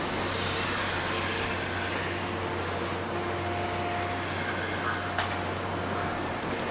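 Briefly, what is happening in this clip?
Long-reach demolition excavator running steadily, its engine and hydraulics giving a continuous hum with faint steady whining tones.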